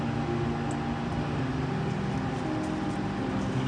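Steady low mechanical hum with a faint higher whine over a background hiss.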